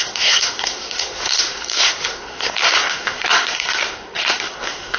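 A trading-card pack's wrapper torn open and crinkled as the stack of cards is pulled out: a busy run of sharp crackles and rustles, loudest about three seconds in.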